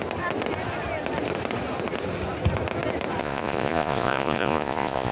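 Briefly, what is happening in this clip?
Fireworks going off overhead in a dense, continuous crackle, with a couple of sharper bangs.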